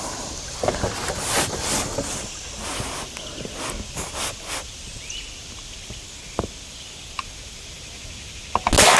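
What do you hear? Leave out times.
Scattered clicks and knocks of a Seneca Dragon Claw .50 caliber PCP air rifle being handled: the open sight is adjusted with a tool.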